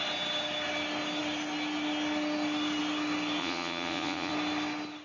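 CNC router spindle running at 18,000 RPM with a steady hum, cutting parts out of a white board with a 4 mm bit, over the rush of the dust extractor drawing air through the hose. The sound starts and stops abruptly at cuts just after the start and about five seconds in.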